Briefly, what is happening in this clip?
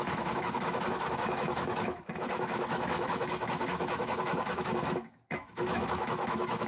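Onion being grated on a stainless steel box grater.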